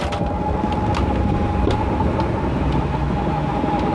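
RV slide-out's electric motor running on shore power with a steady whine as the slide room moves out, with a couple of knocks and clicks from the mechanism about a second and two seconds in.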